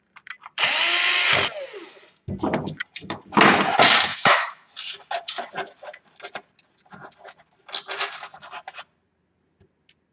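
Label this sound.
electric screwdriver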